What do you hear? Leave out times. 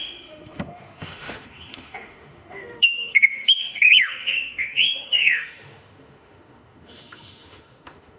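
Common bulbul singing.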